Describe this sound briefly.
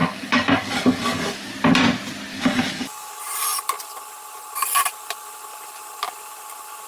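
Plywood panels knocked and shifted into place.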